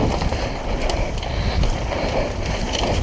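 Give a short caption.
Downhill mountain bike riding fast over a rocky trail: wind buffeting the action camera's microphone, with the constant clatter and rattle of tyres and bike over loose rock. The rattling is heaviest over the first two-thirds and eases as the trail smooths out.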